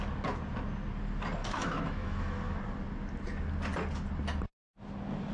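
Steady low hum with a few scattered knocks and a scraping sound, as of tools and parts being handled on a workbench; the sound cuts out completely for a split second near the end.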